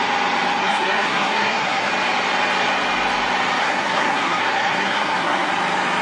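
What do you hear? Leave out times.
Fendt Farmer 306 LS tractor's diesel engine running steadily at high level, with wheels working through deep mud.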